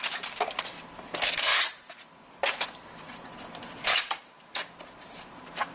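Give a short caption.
Painted canvases on wooden stretcher frames being smashed and broken apart.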